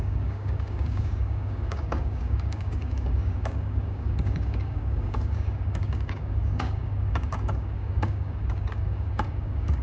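A hand tapping and pressing on the paper pages of a picture book: soft, irregular taps with a few louder ones, over a steady low hum.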